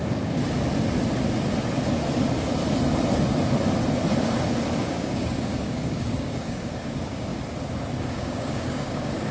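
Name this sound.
ocean waves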